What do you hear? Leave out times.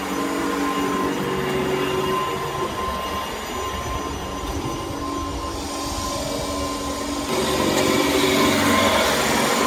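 Allett Stirling battery-powered cylinder (reel) mower running as it is pushed across a lawn.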